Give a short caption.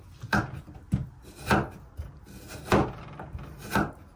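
Kitchen knife dicing carrots on a cutting board: slow, uneven knocks of the blade striking the board.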